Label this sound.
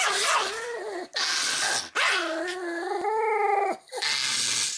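dog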